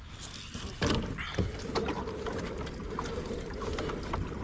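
Kayak moving on the water, with steady low water and hull noise and a single knock against the hull about a second in.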